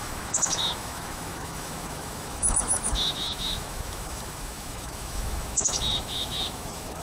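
A small bird calling three times, each call a quick run of high chirps that starts very high and drops to a lower string of repeated notes, over a faint steady hiss.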